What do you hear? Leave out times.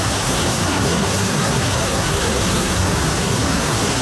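Steady, unbroken rushing of a waterfall and a flooded river in monsoon spate, churning white water.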